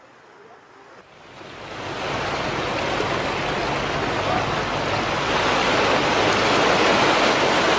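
Steady rush of harbour water and wind, swelling in about a second in and then holding loud, with a faint low hum beneath it.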